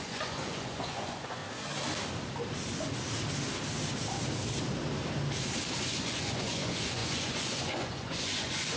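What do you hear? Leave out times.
Foam applicator pad rubbed in quick repeated strokes along the ribbed plastic slats of a car's front grille, a steady scratchy rubbing.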